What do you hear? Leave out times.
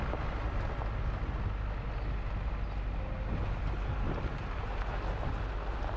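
Wind noise on a GoPro Hero 8's microphone: a loud, steady low rumble with a rush of hiss above it.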